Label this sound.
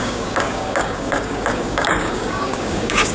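table tennis ball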